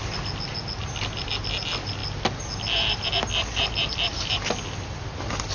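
Forest insect chirping in a fast, even ticking rhythm, about six ticks a second, with two sharp clicks about two seconds apart.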